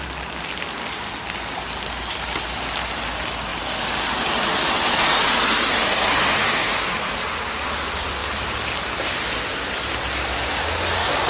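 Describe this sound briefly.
Traffic on a wet street: car tyres hissing on wet asphalt over a steady background hiss.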